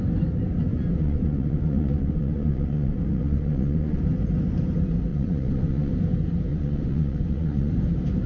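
Airliner taking off: a steady, loud, low rumble that holds even throughout.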